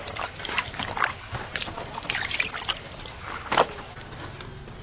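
Water sloshing and splashing in a steel basin as raw pork is washed by hand, with irregular splashes and a sharper splash a little before the end.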